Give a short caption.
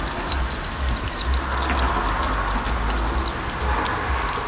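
Hedgehog snuffling and padding about on concrete: faint scattered small clicks and scratches.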